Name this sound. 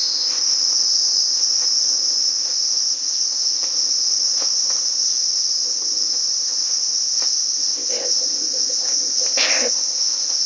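insects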